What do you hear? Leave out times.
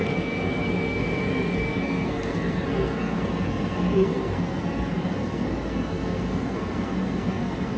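Glowforge Pro laser cutter running: a steady whir from its fans and air handling. Over it, the head's motors whine up in pitch, hold and come back down as the head travels.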